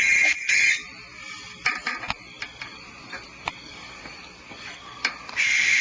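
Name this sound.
barn owl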